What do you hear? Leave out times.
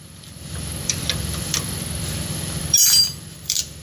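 Metal hand tools clicking and clinking on a brake caliper as its mounting bolts are loosened for removal.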